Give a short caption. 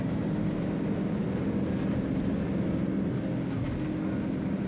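Engine and road noise heard from inside a bus driving along a highway. A steady low engine drone over tyre rumble, its pitch shifting a few times as the bus changes speed.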